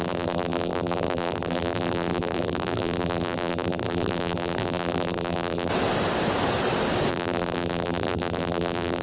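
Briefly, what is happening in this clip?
Airborne onboard-camera audio from an electric RC Spitfire: a steady rush of wind over the camera with the faint drone of the motor and propeller underneath, its pitch shifting slightly.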